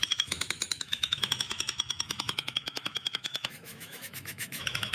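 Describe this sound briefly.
Corded power carving chisel hammering rapidly against hardwood as it cuts detail into a carved wooden truck cab, in two runs of fast even strokes. The runs come after a brief high, wavering squeak.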